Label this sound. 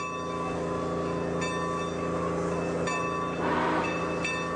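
train whistle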